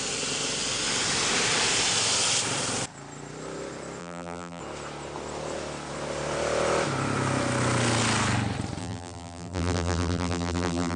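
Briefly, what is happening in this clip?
Kawasaki KLR650 single-cylinder motorcycle engine being ridden.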